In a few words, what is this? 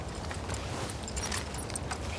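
ambience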